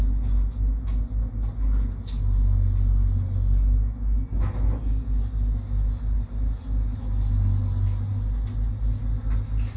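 Diesel engines of backhoe loaders and a wheeled excavator running close by, a deep steady rumble whose loudness pulses rapidly, with a few short knocks from the digging.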